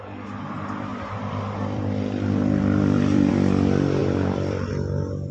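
A motor vehicle's engine passing by: its steady hum grows louder for about three seconds, then fades about four and a half seconds in.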